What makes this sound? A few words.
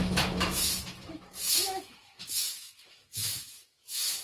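broom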